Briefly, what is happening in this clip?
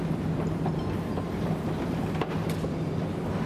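Steady low hum and rumble of a metro station's underground passage, with a few faint clicks over it.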